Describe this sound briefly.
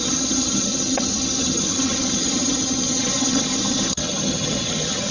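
MSR gasoline cooker burning with a steady, even hiss.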